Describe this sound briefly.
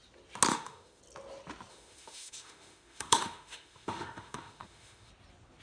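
Wooden cricket bat striking a thrown ball.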